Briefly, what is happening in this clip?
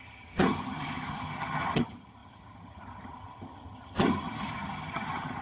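A 'Migraine' 9-shot, three-inch 500-gram fireworks finale cake firing shell after shell.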